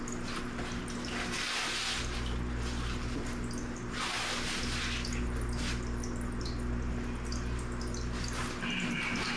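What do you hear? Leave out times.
Clothes rustling as a pair of pants is unfolded and handled.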